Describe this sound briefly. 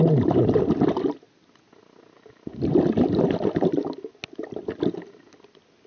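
A swimmer's exhaled breath bubbling underwater.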